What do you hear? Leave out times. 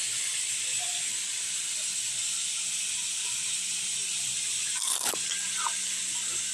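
Steady hissing background noise with scattered sharp clicks and knocks.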